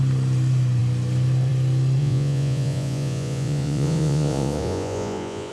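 Lamborghini Murciélago Roadster's V12 running at low speed as the car pulls away, with a brief rev about four seconds in that rises and then drops. It fades into the distance near the end.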